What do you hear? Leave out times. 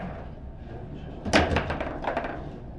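Table football in play: irregular sharp knocks and clacks of the ball being struck by the plastic men on steel rods and banging off the table walls, with a few very loud shots, one of them scoring a goal.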